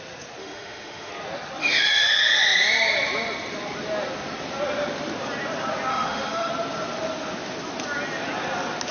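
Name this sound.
whistle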